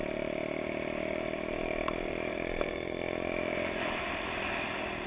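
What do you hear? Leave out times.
Dax minibike's small four-stroke single-cylinder engine running under way, heard close up from the bike itself.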